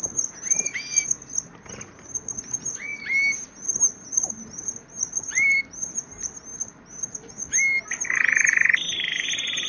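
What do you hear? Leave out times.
Canary chicks begging while being hand-fed.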